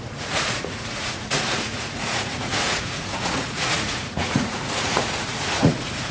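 Tissue paper rustling and crinkling as it is handled and pulled out of a gift box.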